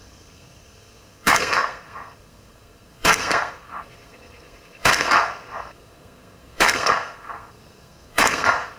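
Five shots from a CZ 457 Pro Varmint bolt-action .22 LR rifle, evenly spaced about a second and three quarters apart, each a sharp crack with a short tail.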